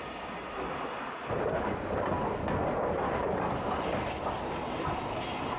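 Train moving along the track: irregular clanking and rattling of wheels and couplings, which gets louder about a second in.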